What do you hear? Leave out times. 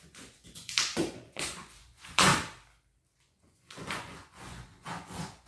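Packing tape and plastic wrapping being cut with a box cutter and pulled off a cardboard shipping box: a run of irregular tearing and rustling noises.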